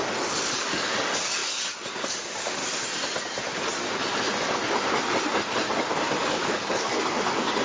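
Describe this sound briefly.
Loaded coal hopper cars of a long freight train rolling past at speed, their steel wheels rumbling and clacking over the rails.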